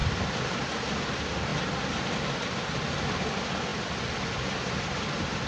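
Steady even background hiss, with two brief high chirps that fall in pitch from a cockatiel: one at the start and one near the end.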